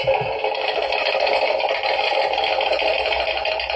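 A sound book's small built-in speaker plays a recorded hamster-wheel effect: a fast, steady rattling, thin and lacking bass. It starts abruptly just after the beginning.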